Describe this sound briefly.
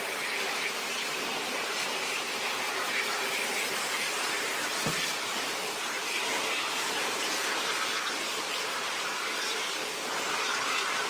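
Steady rushing of running water, with a faint machinery hum underneath, from the hoses and conveyor of a line cleaning gutted salmon.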